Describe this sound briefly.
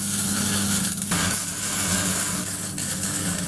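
Electric arc welding on steel tubing.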